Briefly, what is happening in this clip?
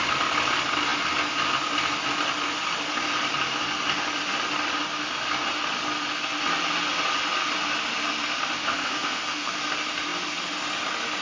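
Oxy-fuel cutting torch on a CNC gas profile cutter burning through steel plate: a steady hiss of the gas jet.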